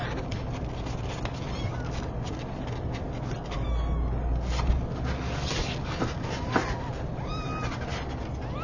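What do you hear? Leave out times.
Young kittens mewing: short, high-pitched mews that rise and fall.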